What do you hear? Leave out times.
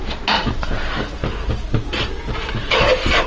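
Wooden spatula scraping and stirring ground spice masala in hot oil in a nonstick frying pan: a series of short scrapes.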